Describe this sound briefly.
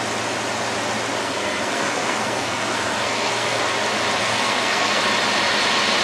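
Rushing river water with a diesel freight train approaching unseen.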